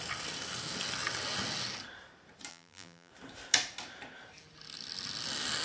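Hornby OO-gauge model locomotive running on its track: the electric motor and wheels whirr close by, fade as the engine moves away, with a few sharp clicks from the track, then grow louder again as the tender comes back past.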